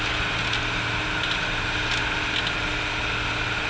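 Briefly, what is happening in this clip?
Steady drone of an outrigger fishing boat's engine running while underway, even in level and pitch.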